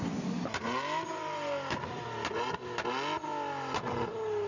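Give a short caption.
Infiniti Q60's 3.0-litre twin-turbo V6 (VR30DDTT) is revved up and down several times, with sharp exhaust pops and cracks between the revs from its burble and flame tune.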